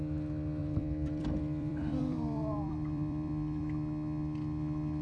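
Steady low hum of a boat motor idling, with a brief falling tone a little after one and a half seconds in.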